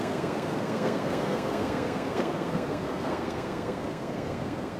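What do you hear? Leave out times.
Rough surf breaking and rushing, with wind buffeting the microphone; a steady roar of noise that swells and eases with the sets of waves.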